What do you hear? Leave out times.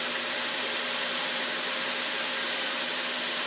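Black Fox ONE 2x72 belt grinder running with a piece of scrap steel pushed against the belt: a loud, steady grinding rasp.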